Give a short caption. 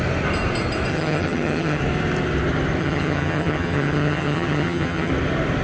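Heavy construction machinery running with a steady engine drone.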